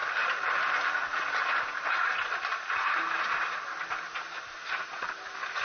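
Dry ceramic aquarium filter media grating and rustling as hands spread and level it in a plastic filter box, with a few louder scrapes about two and three seconds in. The sound is muffled by an action camera's hard case.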